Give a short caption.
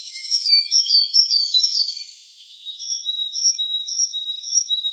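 Songbirds singing in spring woodland.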